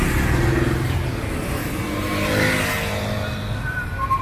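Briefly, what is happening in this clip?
A motor vehicle's engine running as it passes close by.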